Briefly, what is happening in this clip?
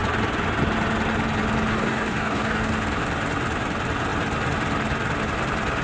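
Ford Model A four-cylinder flathead engine idling steadily at an even level, heard close up at the open engine bay.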